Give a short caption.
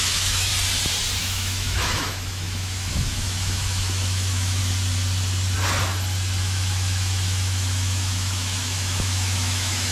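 C11 steam locomotive venting a steady, loud hiss of steam over a constant low hum.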